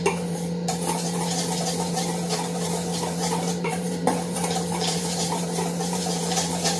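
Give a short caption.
Wire whisk stirring dry flour and cocoa powder in a stainless steel bowl: irregular light scrapes and clinks of the wires against the metal. A steady low hum runs underneath.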